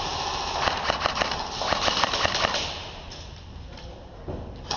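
Airsoft guns firing in rapid bursts of sharp clicks for the first three seconds or so, easing off, then starting again just before the end.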